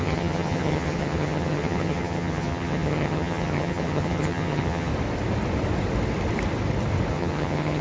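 Fast-flowing river rushing and churning over a shallow, rocky bed, a steady loud rush of water.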